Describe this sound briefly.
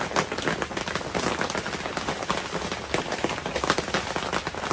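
Steady rain falling on a clear tent, heard from inside as a dense, even crackle of countless small drop hits.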